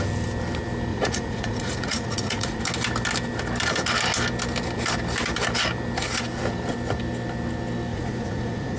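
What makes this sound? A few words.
transformer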